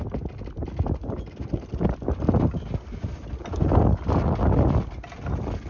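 Gusty wind buffeting the microphone high up a sailboat's mast, with irregular light knocks and clicks from the hoist and rigging. The wind gets louder about three and a half seconds in, and a sharp knock comes near the end.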